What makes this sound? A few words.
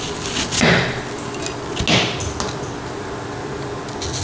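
kitchen knife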